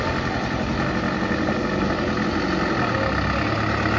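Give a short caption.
Old light dump truck's engine running under load as it creeps loaded with gravel, revving up and easing off several times.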